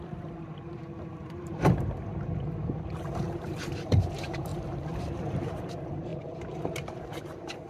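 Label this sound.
boat motor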